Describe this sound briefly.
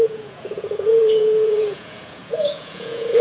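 Ringneck dove cooing.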